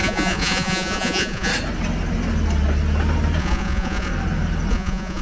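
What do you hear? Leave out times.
Hyundai 290LC-9 crawler excavator's diesel engine running steadily under load as it tracks up steel ramps onto a lowbed trailer.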